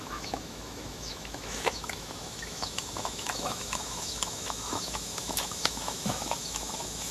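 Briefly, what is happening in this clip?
A yellow Jindo dog licking ice cream out of a plastic cup: faint, irregular wet licking clicks.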